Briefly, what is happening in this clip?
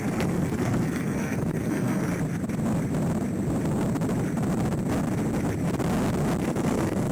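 Strong wind buffeting the microphone of a camera aboard a racing sailboat, a loud, steady, rumbling rush with no break.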